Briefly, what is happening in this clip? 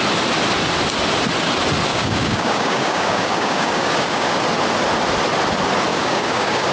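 Shallow rocky stream running over a small cascade.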